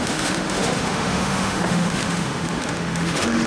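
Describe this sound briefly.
Cleaver chopping through roast chicken on a wooden chopping block: irregular sharp knocks over a steady low hum.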